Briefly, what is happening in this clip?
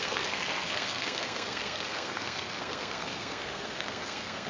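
Small, thin waterfall spilling over a rock ledge and splashing onto wet ground and a shallow pool below.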